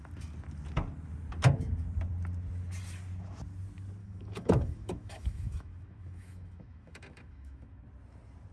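Ford E-350 van's side barn door being unlatched and swung open: a sharp metallic latch click about one and a half seconds in, then more clunks and knocks from the door and its handling around four and a half seconds in, over a low steady rumble.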